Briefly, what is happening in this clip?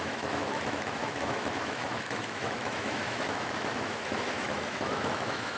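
Fireworks and firecrackers crackling densely and continuously, a steady rapid patter of small pops with no single big bang standing out.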